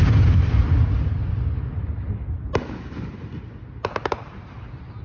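Aerial fireworks going off. A deep boom at the start rumbles and fades over about two seconds, then a single sharp bang comes near the middle and four rapid bangs come about four seconds in, as a cluster of small gold shells bursts.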